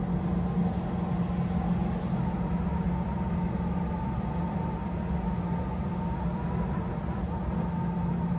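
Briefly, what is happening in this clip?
Nishitetsu electric train running at speed, heard from inside just behind the driver's cab: a steady low hum of traction equipment and wheels on rail.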